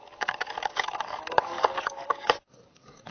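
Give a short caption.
Utility knife sawing through cardboard: a dense run of small crackling clicks as the blade works along the box's edge.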